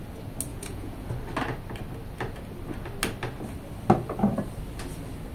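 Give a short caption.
Scattered small clicks and taps of an Orange Pi 3 LTS single-board computer being handled and plugged up, its connectors and card pushed in by hand. The clicks come irregularly.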